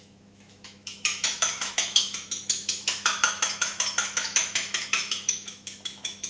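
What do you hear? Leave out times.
Egg being beaten in a plate.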